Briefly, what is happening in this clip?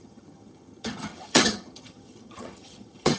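Handling noise of things being moved and set down.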